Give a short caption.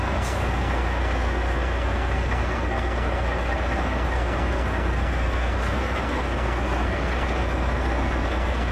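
Semi truck's diesel engine running steadily at idle.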